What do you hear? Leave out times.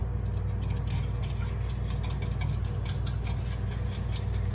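Metal takoyaki picks scraping and clicking rapidly against the takoyaki pan as the balls are turned.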